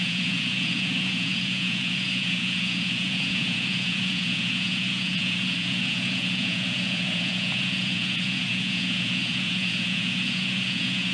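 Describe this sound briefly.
Steady outdoor night ambience: a constant low hum under a high-pitched hiss, with a faint, evenly repeating pulsing in the high band. Nothing starts or stops.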